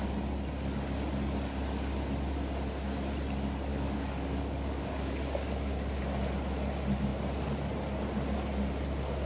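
Yamaha FX SVHO jet ski's supercharged four-stroke engine running under way, a steady drone that holds its pitch throughout.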